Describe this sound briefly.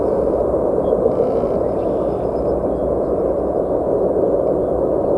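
Freight train cars (tank cars and covered hoppers) rolling past on the rails, a steady even roar of wheels on track.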